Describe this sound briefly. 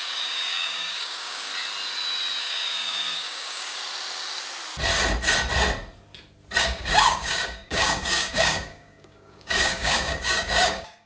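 Angle grinder with a thin cutting disc running with a steady high whine as it cuts into a square steel bar, trimming a saw cut that ran off line; the pitch dips slightly a few times under load.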